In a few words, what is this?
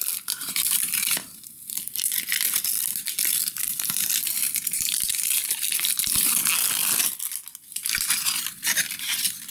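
medical packaging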